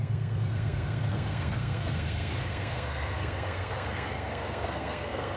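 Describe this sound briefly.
Amtrak Lake Shore Limited passenger train rolling past on the rails.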